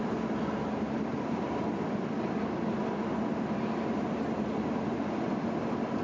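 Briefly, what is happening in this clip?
Steady, unbroken engine drone with a constant hum, from fire apparatus running at the fire ground, in keeping with an engine pumping water into the hose line.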